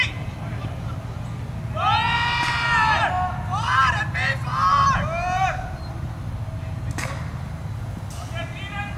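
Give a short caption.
Players on a cricket field shouting calls to each other in two spells, high-pitched and drawn-out, over a steady low rumble.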